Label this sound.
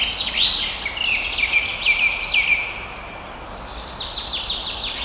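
bird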